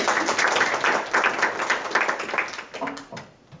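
Audience applauding, many hands clapping together, then dying away about three seconds in.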